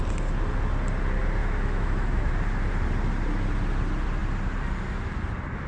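Steady roar of road traffic from passing cars on a busy highway, with a heavy low rumble. It drops away abruptly near the end.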